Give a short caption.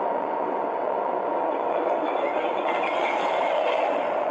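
Volvo FE kerbsider recycling lorry's hydraulic bin lift running with the engine, a steady mechanical whine as it raises two wheelie bins up the side of the body.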